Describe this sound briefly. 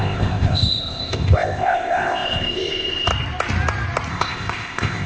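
A basketball dribbled on a hardwood gym floor, with repeated low thuds over the indistinct chatter of spectators in a large echoing gym.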